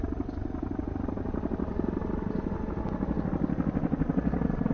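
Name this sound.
helicopter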